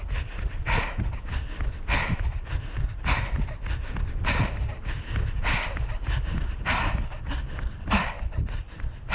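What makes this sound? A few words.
breathing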